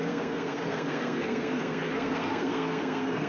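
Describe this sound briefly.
A field of 410 winged sprint cars racing on a dirt oval, their 410-cubic-inch V8 engines running together at full noise, the pitch rising and falling as the cars go around the track.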